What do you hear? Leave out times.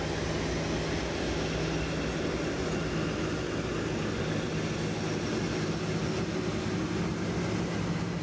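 Diesel locomotive approaching along the line, its engine drone growing steadily louder as it nears and reaches the platform.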